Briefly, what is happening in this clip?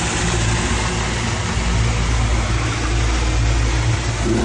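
Steady rushing hiss with a low hum inside a moving aerial tram gondola, slowly getting a little quieter.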